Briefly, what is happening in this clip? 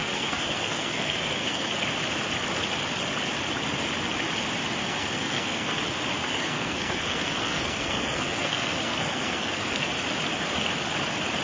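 Shallow stream rushing over and around boulders.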